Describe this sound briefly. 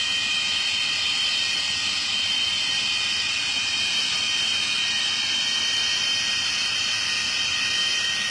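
MiG-23BN's Tumansky R-29B-300 turbojet running on a ground engine test.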